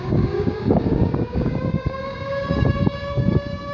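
An alarm siren sounding one long continuous wail, its pitch climbing during the first second and then holding steady, raised as the ship burns. Gusts of low rumbling noise come and go over it.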